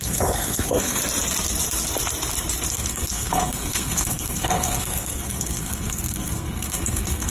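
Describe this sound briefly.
Grilled cheese sandwich frying in margarine in a nonstick pan: a steady sizzling hiss with scattered small pops.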